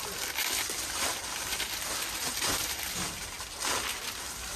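A few brief rustles as a saree is unpacked and unfolded by hand.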